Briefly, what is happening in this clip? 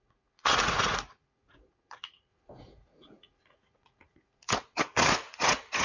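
Cordless quarter-inch-drive power tool with a 10 mm socket running in short bursts to spin nuts off a relay bracket.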